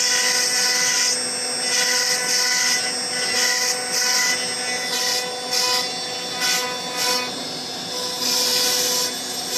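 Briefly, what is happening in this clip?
CNC router spindle cutting foam with a 1/2 in bit.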